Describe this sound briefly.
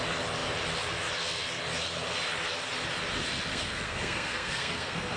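Airliner engines running loud and steady, a wide rush of noise with a few steady whining tones over it and no break.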